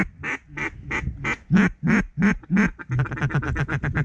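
Mallard-style duck call blown in a steady run of evenly spaced quacks, about three a second. About three seconds in it switches to a fast, even chatter like a feed call.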